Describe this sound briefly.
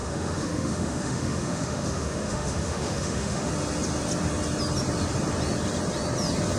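Road traffic on a city street.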